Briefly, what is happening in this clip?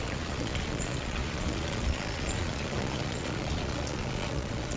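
Steady hiss of falling or running water, even throughout, with a few faint ticks here and there.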